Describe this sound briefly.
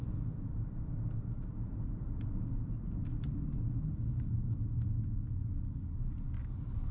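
Hyundai Creta with its 1.5-litre petrol engine under way: a steady low rumble of engine and road noise.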